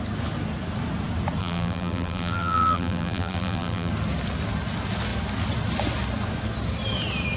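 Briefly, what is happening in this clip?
Outdoor ambience: a steady low rumble of wind or distant background noise.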